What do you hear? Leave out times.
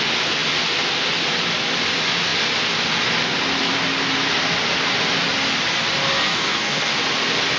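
Several N-scale model trains running on the layout: a steady, hiss-like whirr of small electric motors and metal wheels on the track, with a faint hum that comes and goes.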